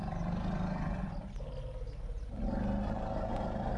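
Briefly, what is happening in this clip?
Elephant calling.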